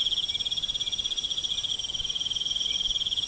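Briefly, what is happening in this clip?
Cricket trilling, a steady high-pitched pulsing trill.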